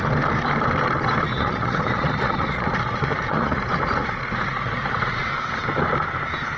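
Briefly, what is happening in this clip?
A scooter rolling along a pavement.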